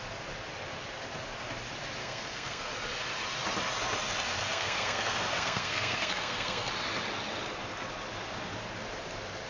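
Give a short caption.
O-scale model train running on three-rail track.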